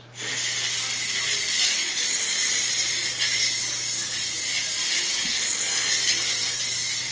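Antweight combat robot's small 540 rpm gear motors whirring steadily as it drives; the whir starts abruptly about half a second in and holds without a break.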